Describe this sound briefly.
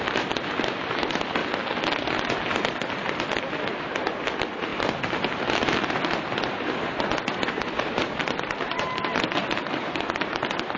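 Aerial fireworks shells bursting in a dense, unbroken barrage of bangs and crackling.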